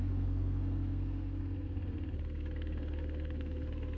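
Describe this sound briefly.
Narrowboat's diesel engine running steadily at cruising speed, heard from the stern.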